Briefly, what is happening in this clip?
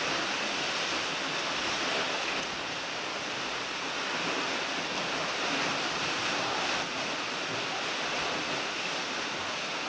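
Steady rushing water noise, like surf on a rocky shore, with no distinct splashes.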